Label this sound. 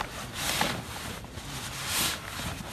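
sleeping bag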